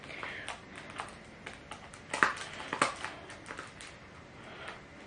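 Cosmetic packaging being handled as a small product is taken out of its box: scattered light clicks and rustles.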